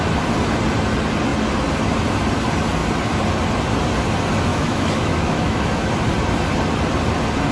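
Steady industrial machinery noise with a low electrical hum underneath, the constant background din of a steel fabrication shop.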